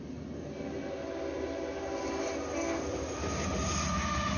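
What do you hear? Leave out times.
Union Pacific diesel freight train passing at speed.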